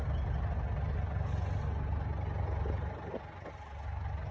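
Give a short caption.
Farm tractor engine running under way, a steady low drone that dips in level several times. Occasional short clanks and knocks come from the tractor and its front loader as it rolls over the field.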